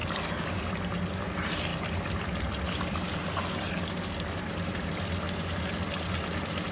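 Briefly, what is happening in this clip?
Potato and pea curry in tomato gravy simmering in a pot on the stove, a steady bubbling sizzle, with a low steady hum underneath.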